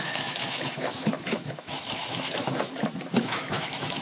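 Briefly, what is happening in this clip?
Foam ink blending tool scrubbed and dabbed in quick, uneven strokes over die-cut cardstock gears: a soft, irregular scratching and tapping of foam on paper as distress ink is worked in.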